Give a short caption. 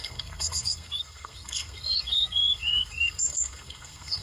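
A caged tledekan gunung (hill blue flycatcher) singing: varied phrases of quick, high chirps and sliding notes in bursts.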